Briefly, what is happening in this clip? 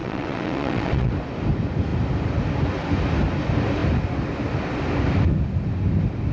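Wind buffeting the microphone at an open window of a moving train, over the low rumble of the train running.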